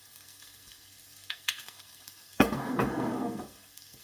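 Wooden spoon stirring oiled, spiced chicken pieces in a glass bowl: a couple of light knocks, then a louder wet, squelching stretch of mixing about two and a half seconds in that lasts about a second.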